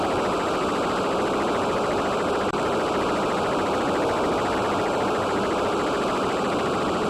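Steady, loud hissing noise on a flying FPV model aircraft's onboard audio feed, with a fast even flutter and a faint high whine.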